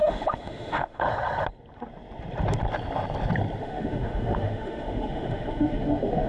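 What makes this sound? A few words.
scuba regulator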